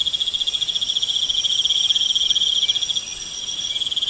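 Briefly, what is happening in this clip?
Insect chorus: several layers of steady, high-pitched trilling.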